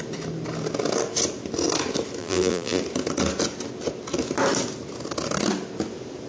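Scissors cutting through thin cereal-box cardboard: a run of uneven snips that starts about half a second in and stops shortly before the end.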